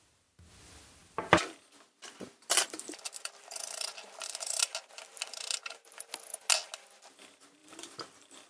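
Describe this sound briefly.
A Wismec Reuleaux RX2/3 box vape mod being taken apart by hand, mostly small sharp clicks and ticks.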